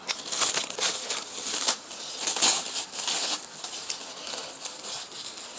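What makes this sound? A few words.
noodle slurping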